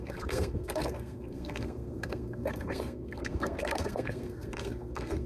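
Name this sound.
dog splashing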